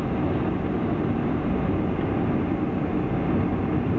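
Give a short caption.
Steady cabin noise inside a four-engined Boeing 747 taxiing, its engines at idle: an even rumble and hiss with faint steady tones running under it.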